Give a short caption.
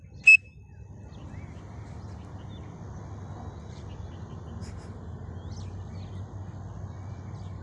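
Pen cap blown as a whistle to imitate a grey francolin (teetar) call.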